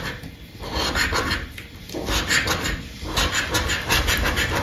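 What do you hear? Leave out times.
A coin scraping the silver coating off a paper FDJ X20 scratch card, faint, in several short runs of quick strokes with brief pauses between them.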